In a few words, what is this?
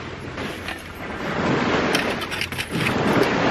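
waves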